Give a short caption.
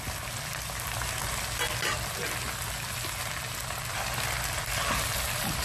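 Pancit noodles and stir-fried vegetables sizzling in a pan as they are tossed and mixed with a wooden spatula.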